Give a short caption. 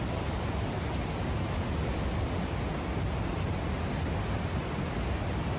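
Creek cascades pouring over rock ledges into churning whitewater rapids.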